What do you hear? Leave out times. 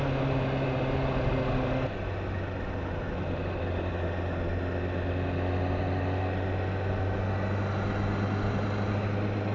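Kawasaki Ninja ZX-6R 636 inline-four engine running at low speed.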